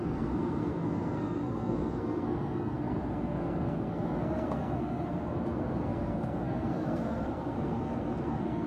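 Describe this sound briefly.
JCB backhoe loader's diesel engine running steadily under load as its backhoe arm digs soil and swings it into a tipper truck.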